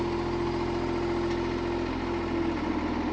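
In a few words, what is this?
tractor engine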